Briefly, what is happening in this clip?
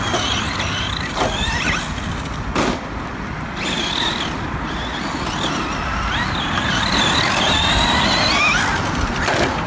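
Brushless electric motor of a radio-controlled Traxxas Slash 2WD monster truck whining up and down in pitch as it speeds over dirt jumps. There are sharp knocks as it lands.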